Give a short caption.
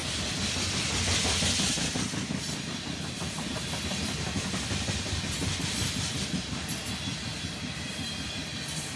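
Freight train of tank cars rolling past, a steady rumble of steel wheels on rail that swells and eases a little as the cars go by.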